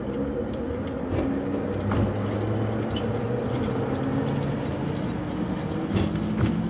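Open-top double-deck electric tram pulling away and running along the rails: a steady motor hum with a few sharp clicks from the wheels on the track.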